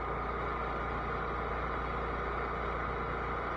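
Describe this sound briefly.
Cub Cadet lawn tractor engine running steadily.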